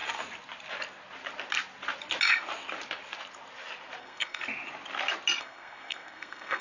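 Metal spoon and fork scraping and clinking against a plate while scooping up fried rice: irregular clicks and scrapes, the loudest about two seconds in.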